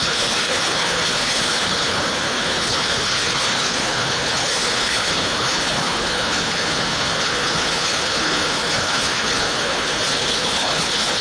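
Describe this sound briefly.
Steady din of construction-site machinery and city traffic, an even rumble and hiss with no distinct event standing out.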